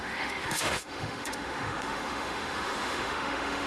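One loud, sharp burst of noise close to the microphone, lasting about a quarter of a second, just under a second in, over steady open-air field background noise.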